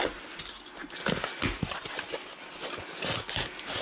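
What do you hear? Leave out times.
Mail packaging and toys being handled: irregular knocks and clicks with some rustling between them.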